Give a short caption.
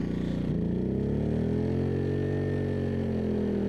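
Generac iQ2000 inverter generator's engine taking on the load of an electric water heater.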